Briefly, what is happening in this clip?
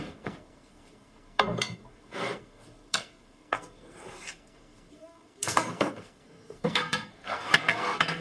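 A metal spatula scraping against a cake stand and a china serving plate, with dish clinks, as a cake is slid from one to the other.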